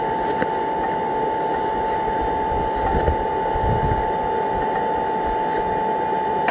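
Wind rumbling against the microphone of a motorcycle-mounted camera, with a steady high whine that cuts off near the end.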